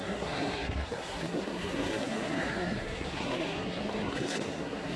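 Shallow river water splashing and lapping as a landing net holding a shovelnose sturgeon is drawn out of the water at a sandy bank, over wind rumbling on the microphone. A low thump comes about a second in, and a sharp knock near the end.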